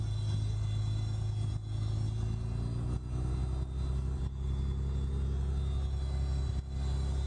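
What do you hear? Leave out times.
A SOCATA TB-20's six-cylinder Lycoming engine and propeller running, heard from inside the cabin as a loud, steady drone.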